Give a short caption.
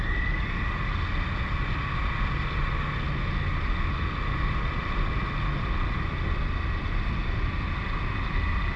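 KTM 1090 Adventure motorcycle riding at an even pace: its V-twin engine runs steadily under a rush of wind noise.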